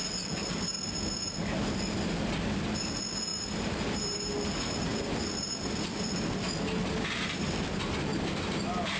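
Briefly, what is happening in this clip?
Open-sided railroad passenger car rolling along the track: a steady rumble of wheels on rails.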